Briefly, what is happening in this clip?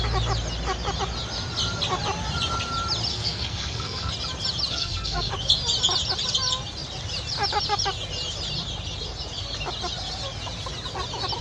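Young chickens clucking softly over a steady chorus of many short, high chirps.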